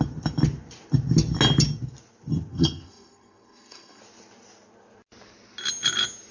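A heavy aluminium wheel-adapter plate with threaded studs is set down and shifted on a workbench: a run of knocks and clunks over about three seconds. Near the end comes a brief ringing clink of small steel bolts handled together.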